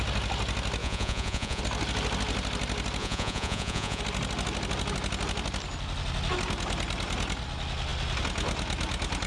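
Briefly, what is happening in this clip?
Same tractor's diesel engine running close by as the tractor is driven with its trailer, a loud, rapid and even chugging beat.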